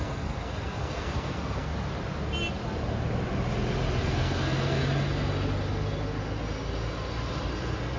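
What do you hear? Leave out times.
Road traffic with wind on the microphone: a steady rush of vehicle noise.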